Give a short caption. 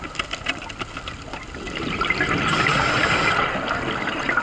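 Scuba regulator breathing underwater.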